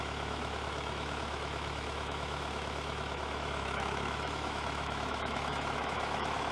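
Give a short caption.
John Deere 6420 tractor's four-cylinder diesel engine idling steadily.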